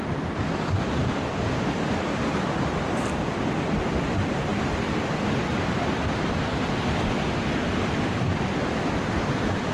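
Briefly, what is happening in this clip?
Ocean surf breaking and washing up a sandy beach.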